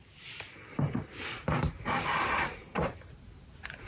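Small plastic slime tubs being handled: a screw-on plastic lid twisted with a scraping rasp, and three light knocks as the tubs touch the wooden table.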